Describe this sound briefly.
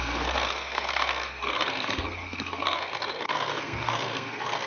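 Electric hand mixer running, its wire beaters whisking in a glass bowl with an irregular rattle against the glass.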